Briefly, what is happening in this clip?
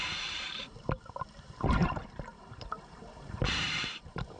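Scuba diver breathing through a regulator underwater.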